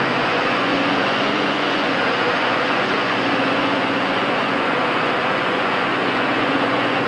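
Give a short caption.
Supercharged 408 stroker V8 in a 1993 Mustang making a dyno pull on the rollers.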